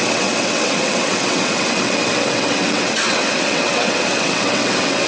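High-speed stretch film production line running: a steady loud machine hiss with a thin, steady high whine, and a single sharp click about three seconds in.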